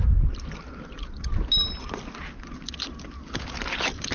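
A freshly landed wrasse flapping on a concrete pier: a quick run of sharp slaps starts about three and a half seconds in. Before it there is a dull rumble of handling and a brief high ping.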